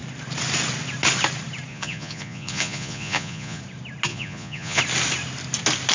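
A machete chopping at bamboo and branches: several sharp chops, the loudest about a second in and two close together near the end, with bamboo leaves rustling in between.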